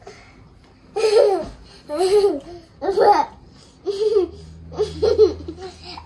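Young child laughing in about five short, high-pitched bursts of giggling.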